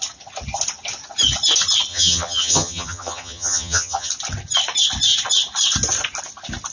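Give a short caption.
Two American Pit Bull Terriers eating from metal bowls.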